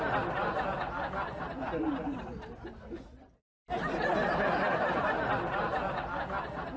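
Laugh-track of a crowd laughing, played twice with a short silent break a little over halfway through.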